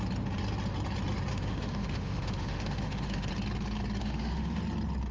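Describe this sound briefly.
Car engines running close by: a low rumble whose pitch shifts up and down now and then.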